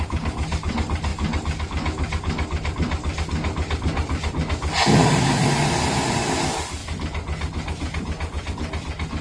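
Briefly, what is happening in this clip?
Green & Son 'Economiser' steam engine running with a rapid, even beat.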